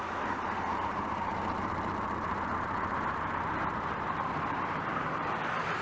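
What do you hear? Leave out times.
Road traffic: cars driving along a street, a steady wash of tyre and engine noise.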